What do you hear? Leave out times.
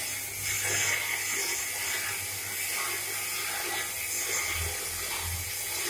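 Motorised plate rolling machine running: a low electric-motor hum with the clatter of its chain drive and gearbox. The hum starts and stops several times as the machine is switched on and off.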